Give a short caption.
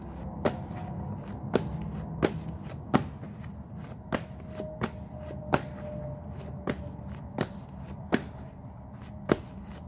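A tarot deck being shuffled by hand.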